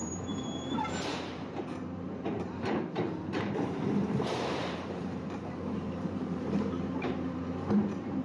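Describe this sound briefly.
Hyundai crawler excavator's diesel engine running steadily under load. Its steel bucket scrapes and knocks through brick and concrete rubble.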